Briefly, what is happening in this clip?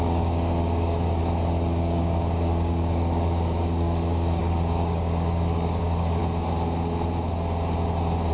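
Cessna 150's Continental O-200 four-cylinder engine and propeller droning steadily in cruise flight, heard from inside the cockpit as a loud, even low hum.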